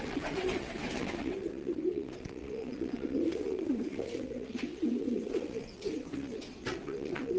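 Pigeons cooing continuously, several low cooing calls overlapping one another.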